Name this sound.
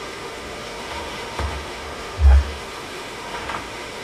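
angle grinder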